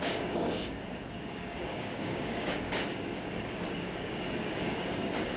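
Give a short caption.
Suburban train running along the track, heard from inside its vestibule: a steady rumble and rattle from the running gear, with wheels clicking over rail joints.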